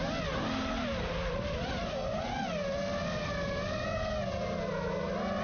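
FPV drone's electric motors and propellers buzzing in a high whine, the pitch rising and falling as the throttle changes.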